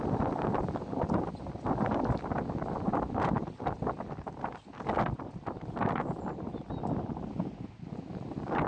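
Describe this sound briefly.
Wind buffeting the microphone in uneven gusts, a rough low rumble that swells and dips.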